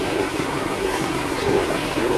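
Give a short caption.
Steady low rumbling background noise with no clear notes or strokes.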